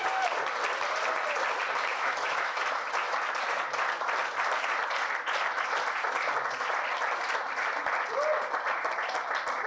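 Audience applauding steadily, with a few voices calling out near the start and again near the end.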